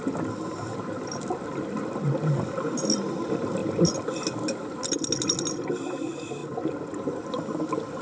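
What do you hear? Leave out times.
Scuba breathing underwater through a regulator.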